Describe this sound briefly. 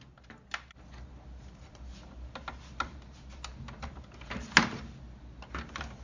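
Plastic wiring-harness connectors being pushed onto a Whirlpool top-load washer's control board: irregular sharp clicks and snaps, with rustling and rubbing of wires and plastic.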